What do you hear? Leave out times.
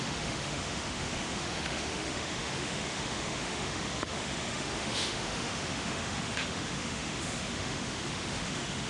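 Mountain creek water rushing steadily.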